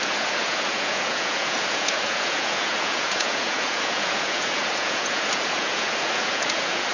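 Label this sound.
rain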